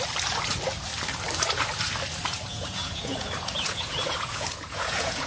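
Shallow muddy stream water splashing and sloshing in irregular bursts as people wade through it and grope in the mud by hand.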